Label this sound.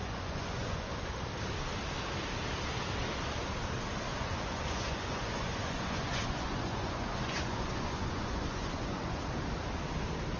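waterfall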